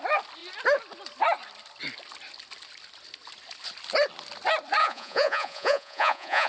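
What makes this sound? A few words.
dog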